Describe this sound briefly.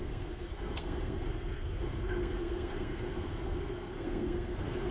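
Bicycle rolling over pavement.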